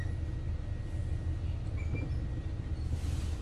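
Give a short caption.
Steady low rumble of a vehicle running.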